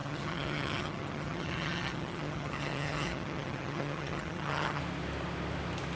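Round file rasping across the cutters of a 3/8-pitch full-chisel saw chain on a Stihl 661C bar, four strokes about a second apart. After a pause there is one sharper, louder scrape about four and a half seconds in.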